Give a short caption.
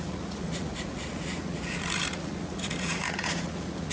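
Scented felt-tip marker scratching across paper in faint, short colouring strokes, several in a row at uneven intervals.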